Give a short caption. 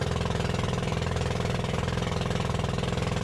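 Motorized fishing boat's (bangka's) engine running steadily under way, its pitch shifting slightly a few times.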